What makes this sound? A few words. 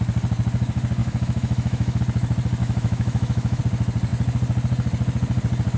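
ATV engine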